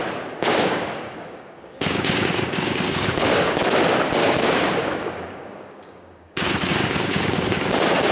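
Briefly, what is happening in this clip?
Category 2 consumer firework cakes firing: rapid volleys of sharp shots and burst bangs, in batches separated by brief lulls.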